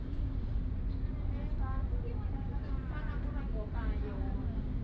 Xindian District - chat
in the Park, Engineering Noise, Several chat between foreign workers and the elderly, Zoom H4n+ + Soundman OKM II
New Taipei City, Taiwan, 28 June 2012, ~16:00